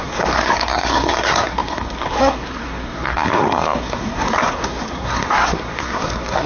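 Crackly rustling, scraping and tearing of card-box packaging, handled by hand in irregular bursts as it is wrestled open.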